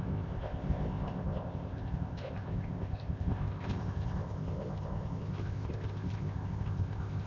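Steady low rumble of wind buffeting the microphone on an open boat at sea, with water sounds and a few light clicks over it.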